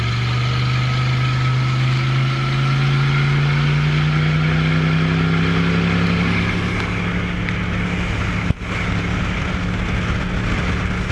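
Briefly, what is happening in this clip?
Chevy 454 big-block V8 in a speedboat accelerating.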